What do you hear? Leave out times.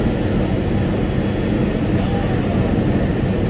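Passenger ship's engines running with a steady low rumble as the ship manoeuvres in to berth at a jetty, heard from the open deck.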